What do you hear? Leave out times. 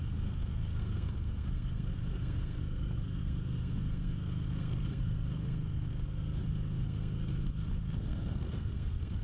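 2013 Harley-Davidson V-Rod Muscle's liquid-cooled V-twin pulling away from a stop.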